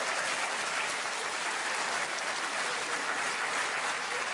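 Theatre audience applauding: steady, dense clapping from a large crowd.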